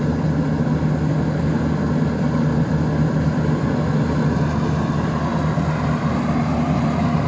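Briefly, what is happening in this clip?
Yanmar YH700 rice combine harvester running steadily as it cuts standing rice.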